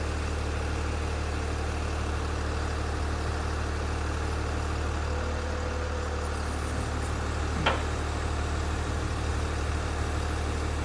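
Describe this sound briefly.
Truck-mounted hydraulic crane's diesel engine running steadily to drive the crane's hydraulics, a constant low drone.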